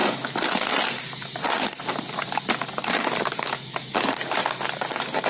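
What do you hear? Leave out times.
Crinkly plastic snack wrappers and biscuit packets crackling as they are handled, in irregular bursts.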